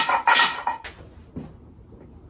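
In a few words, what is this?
ratchet wrench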